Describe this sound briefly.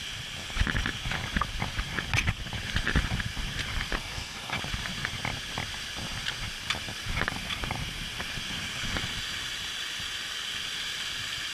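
Steady rushing hiss of a small waterfall cascading over granite ledges, broken by occasional sharp knocks and low thumps of the handheld camera being handled.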